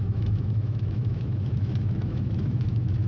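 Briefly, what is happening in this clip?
Car cabin noise on the move: a steady low drone of engine and tyres on wet road, with a light hiss of rain.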